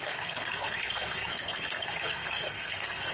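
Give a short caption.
Aquarium water trickling and splashing steadily, a continuous gurgling hiss with no breaks.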